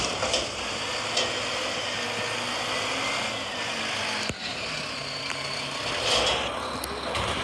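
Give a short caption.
Front-loading garbage truck with a McNeilus body.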